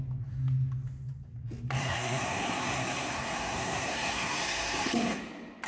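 Battery-powered hydraulic crimping tool running for about three seconds as it presses a lug onto a power cable, its motor holding a steady whine and ending in a sharp click.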